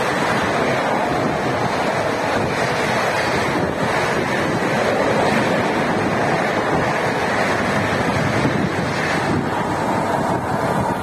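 Passenger express train coaches rushing past at high speed: a loud, steady rush of wheels on rail and air turbulence, with wind buffeting the microphone. The noise eases slightly near the end as the last coach goes by.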